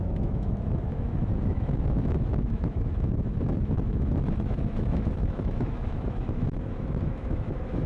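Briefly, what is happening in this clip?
A 2004 Volkswagen R32's naturally aspirated 3.2-litre VR6 engine running under way, heard from inside the cabin with wind and road noise.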